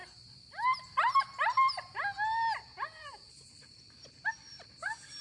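Harnessed huskies whining and yelping, a quick run of short rising-and-falling cries about half a second in, then a few more near the end: the eager noise of sled dogs waiting to pull.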